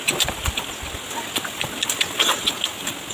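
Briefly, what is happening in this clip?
Close-up mukbang eating sounds: irregular wet mouth clicks and lip smacks of people chewing charred barbecued turtle meat with rice.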